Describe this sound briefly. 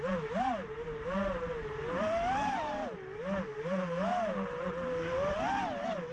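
FPV racing quadcopter's Racerstar 2205 2300kv brushless motors spinning three-blade DAL 5045 bullnose props: a loud buzzing whine whose pitch rises and falls constantly as the throttle is worked.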